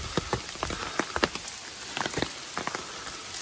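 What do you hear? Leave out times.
Rain pattering on leaves: a dense, irregular spatter of small drops with no letup, broken by a few dull thumps of footsteps on wet leaf litter.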